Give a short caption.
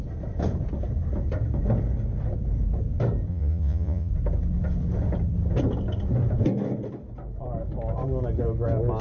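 Indistinct talking over a steady low rumble.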